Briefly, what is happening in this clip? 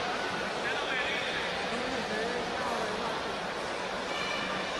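Spectators in an indoor sports arena.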